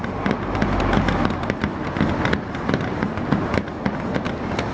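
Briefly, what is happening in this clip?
Fireworks display.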